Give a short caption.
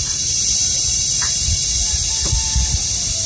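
Philippine cicada (kuliglig) calling: a high-pitched, hissing buzz that swells up, holds.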